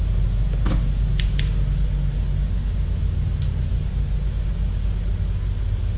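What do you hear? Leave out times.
A steady low rumble.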